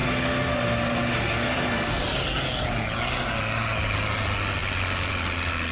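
UAZ off-roader's engine running under load as it works through a sandy rut, with a rush of noise about two to three seconds in as the tyres churn the sand.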